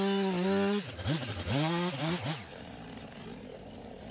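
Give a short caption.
Husqvarna 455 Rancher two-stroke chainsaw cutting into a log, its engine revving up and down in several bursts with steadier running between.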